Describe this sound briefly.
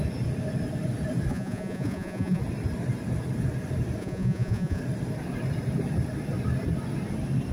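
Steady in-cabin road noise of a vehicle cruising on a highway.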